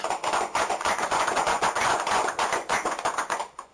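A small group clapping hands, loud and close, for about three and a half seconds before stopping short.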